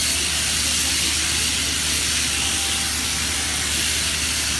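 Overhead-drive sheep-shearing handpiece running steadily as its cutter clips through a sheep's fleece: a continuous buzzing hiss over a low hum.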